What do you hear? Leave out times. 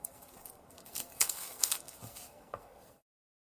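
Clear plastic shrink-wrap being peeled and crumpled off a hockey card box by gloved hands: soft rustling with scattered sharp crackles.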